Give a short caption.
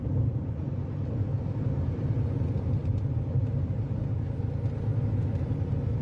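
Steady low rumble of a vehicle driving at highway speed, heard from inside the cabin: engine and tyre noise without change in pitch.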